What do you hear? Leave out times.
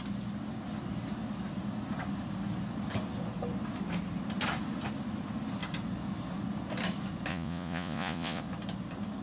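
JCB backhoe loader's diesel engine running steadily while the backhoe bucket digs into stony soil.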